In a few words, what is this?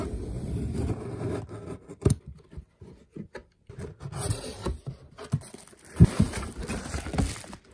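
packing paper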